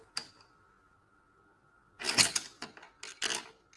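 Wooden coloured pencils clattering against each other on a wooden table as a hand rummages through them and grabs a few: a single click about a third of a second in, a loud burst of clattering a little past halfway, then two shorter rattles.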